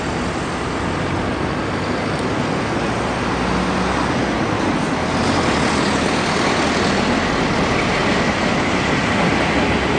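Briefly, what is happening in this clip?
DE11 diesel-hydraulic locomotive hauling a train of hopper wagons.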